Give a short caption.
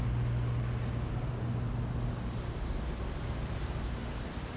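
Steady outdoor city ambience.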